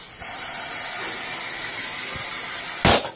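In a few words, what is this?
spray can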